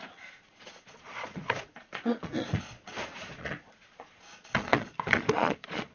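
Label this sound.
objects handled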